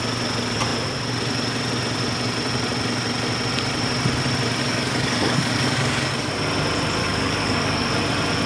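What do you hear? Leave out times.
Mazda3's 2.0-litre Skyactiv four-cylinder engine idling steadily, a low even hum, with a thin steady high-pitched whine over it.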